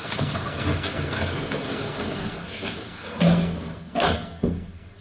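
Lift doors sliding shut after a call button is pressed, closing with a clunk about three seconds in and a second, sharper clunk about a second later.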